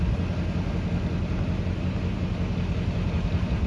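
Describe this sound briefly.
Steady low engine rumble with a constant hum, unchanging in level and pitch.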